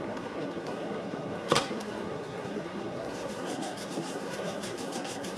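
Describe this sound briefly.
Metal engine parts clinking and knocking against a plastic tub while they are scrubbed with a brush in lacquer thinner to degrease them.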